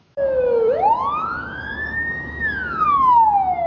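Ambulance siren wailing, one slow rise to a high pitch and a slow fall, then starting to rise again near the end. It is very loud at the roadside, close to 100 dB on a sound level meter, with road traffic underneath.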